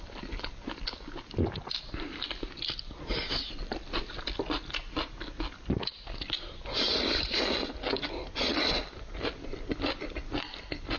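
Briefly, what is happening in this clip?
Close-miked eating of spicy hot pot noodles.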